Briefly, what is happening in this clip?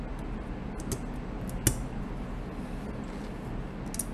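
Light, scattered clicks and taps of parts being handled and fitted on an aluminium keyboard plate by hand, about eight in all.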